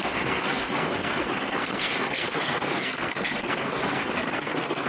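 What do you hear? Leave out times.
Steady rain falling, with wind.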